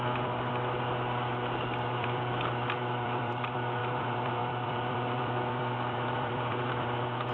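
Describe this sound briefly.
Small vehicle's engine heard from inside the cab, running steadily under load on an uphill climb.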